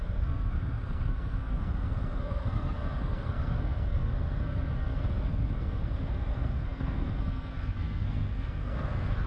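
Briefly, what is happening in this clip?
BMW F800GS parallel-twin engine running through its stock exhaust while the bike is ridden on the road.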